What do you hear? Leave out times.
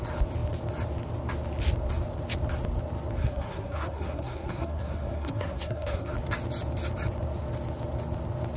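Metal-tined garden rake scraping and dragging through dry dirt and twigs in repeated uneven strokes, with a steady low hum underneath.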